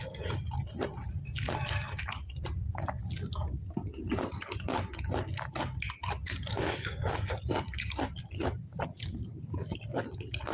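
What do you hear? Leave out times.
Close-up eating sounds: wet chewing and crunching of rice noodles in fish-curry sauce with crisp raw vegetables, with frequent sharp clicks of a spoon and fork against a steel tray, over a low steady hum.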